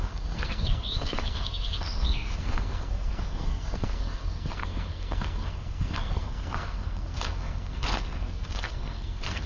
walk through forest after thunderstorm
Steps, birds, wind... Recorded june 2, 2008 - project: "hasenbrot - a private sound diary"